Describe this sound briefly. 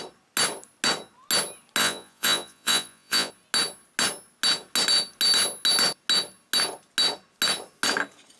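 Hand hammer striking a red-hot steel bar on an anvil, drawing out a gradual taper.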